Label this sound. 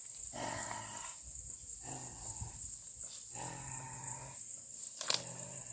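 growl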